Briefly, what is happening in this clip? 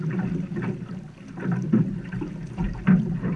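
River water rushing and splashing against the hull and oar of a drifting boat, a muffled, uneven wash with small slaps throughout.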